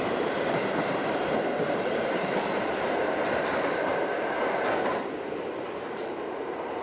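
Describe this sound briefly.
JR Hokkaido 721 series electric multiple unit pulling away and running past.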